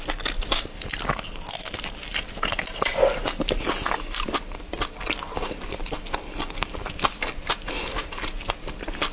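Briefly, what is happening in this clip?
Close-miked eating of soy-and-chili-marinated raw shrimp: shells crunching and crackling between the teeth and wet chewing, with a few louder bites spread through.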